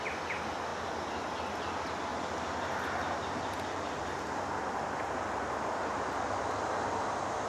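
Steady, even rumble of distant vehicles.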